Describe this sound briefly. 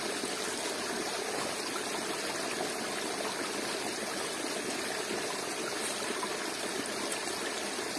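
Waterfall and its stream running steadily, an even, unbroken rush of water.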